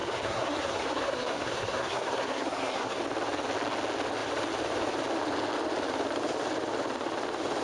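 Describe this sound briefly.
Large helicopter flying low overhead: steady rotor and turbine noise, growing a little louder as it comes closer.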